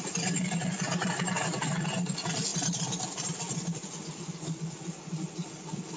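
Small-block V8 on E85 with a CSU blow-through carburettor idling steadily with an even low pulse, still warming up after a cold start with no choke.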